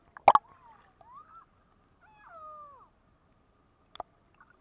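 A child's wordless, muffled voice making short cries that glide up and down in pitch. There is a loud sharp knock about half a second in and a smaller one about four seconds in.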